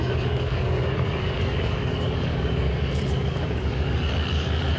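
A propeller-driven light aircraft engine running steadily, a constant hum.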